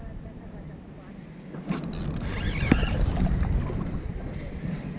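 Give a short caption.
Wind buffeting the microphone.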